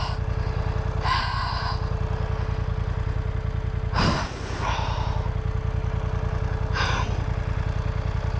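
BMW adventure motorcycle's engine idling steadily while the bike stands still, with four short rushing noises over the idle.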